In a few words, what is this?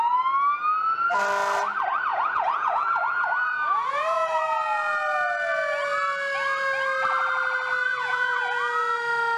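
siren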